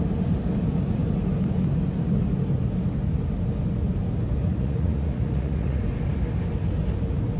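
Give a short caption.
Steady low rumble and hiss heard from inside a car's cabin as the car rolls slowly out of a car wash tunnel, with a faint steady hum underneath.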